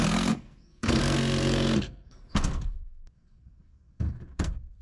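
Cordless drill-driver running in three short bursts, driving in the bolts of a bucket seat's mounting rails, followed by two light knocks.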